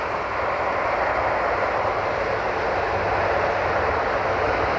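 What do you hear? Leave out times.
Siemens Desiro VT642 diesel multiple unit approaching, the steady noise of its engine and wheels growing gradually louder.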